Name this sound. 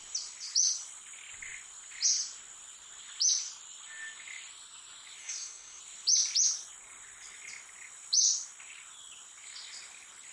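bird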